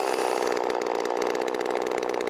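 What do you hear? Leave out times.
Poulan Wild Thing two-stroke chainsaw revving and working through a log in four cuts. The engine note rises and falls between cuts and settles to a steady, lower pitch while the chain is in the wood.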